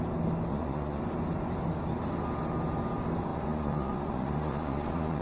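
Steady street traffic noise with a low, even hum and no sudden sounds.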